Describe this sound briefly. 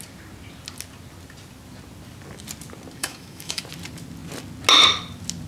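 Subaru EJ25 aluminium block halves being forced apart by turning the crankshaft against screwdrivers braced through the connecting rods: scattered faint metallic clicks and ticks.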